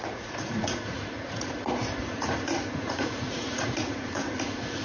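Metal spoon scraping and clicking against a steel saucepan as thick milk with crushed nuts is stirred while it reduces for rabri: light, irregular clinks, with a louder one about two seconds in.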